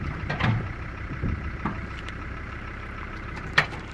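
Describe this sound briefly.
Samson slurry tanker's PTO-driven vacuum pump and the engine powering it running steadily.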